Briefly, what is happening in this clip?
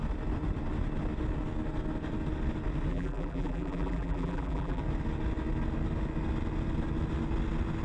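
Honda RS150R's single-cylinder engine held at high revs at speed, its pitch climbing slowly and steadily as the bike builds toward top speed, over a steady rush of wind noise.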